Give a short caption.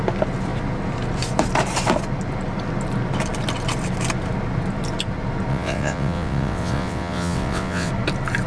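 Close-miked biting and chewing of a fried chicken sandwich, with many short crisp crackles and clicks, over a steady low hum inside a car.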